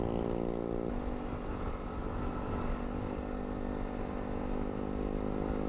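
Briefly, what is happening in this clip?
Yamaha NMAX scooter's single-cylinder engine running steadily while riding, a steady drone over a low rumbling noise.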